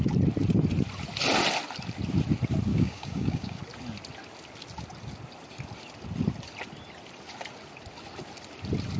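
River water sloshing and splashing as it is worked by hand, in irregular low surges, with one sharper splash about a second in.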